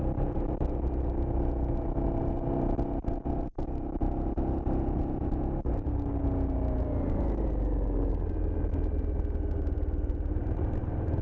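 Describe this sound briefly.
Aprilia Shiver's V-twin engine running steadily as the motorcycle is ridden.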